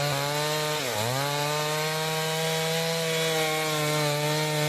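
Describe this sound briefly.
Two-stroke chainsaw cutting through timber under load.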